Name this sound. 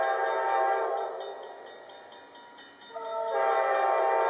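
train horn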